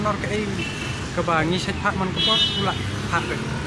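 A man speaking, with street traffic running in the background.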